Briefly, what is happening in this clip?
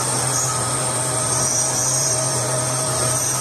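CNC vertical milling machine running a small end mill through the trigger opening of a sheet-metal receiver: a steady high whine over a low hum.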